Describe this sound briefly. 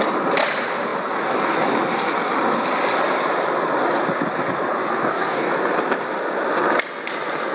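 Skateboard wheels rolling steadily over asphalt, broken by repeated sharp clacks of the board popping and landing tricks.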